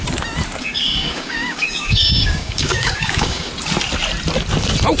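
Geese honking several times. About five seconds in there is a splash and rustle of water as a blue crab is hauled up on a line out of a ditch.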